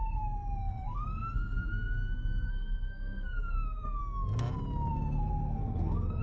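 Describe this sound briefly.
An emergency response car's siren, heard from inside the cabin.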